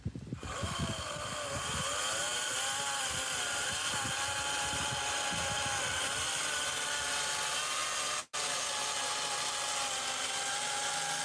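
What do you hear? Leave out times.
Cordless battery chainsaw cutting thin cookies off a maple log in a runtime test.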